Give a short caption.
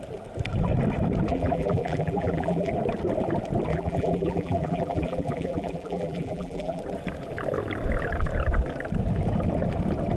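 Muffled underwater water noise picked up by a GoPro in its waterproof housing.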